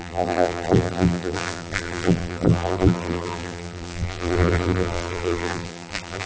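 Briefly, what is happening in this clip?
A single-bladed paddle stroking through the water beside a small wooden boat, with irregular splashes and knocks.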